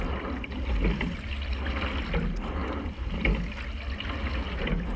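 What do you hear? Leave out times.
Sculling quad being rowed at a steady racing rate.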